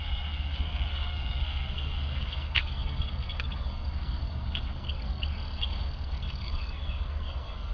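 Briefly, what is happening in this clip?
Norfolk Southern freight train moving slowly past.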